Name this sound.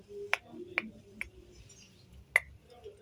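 clicks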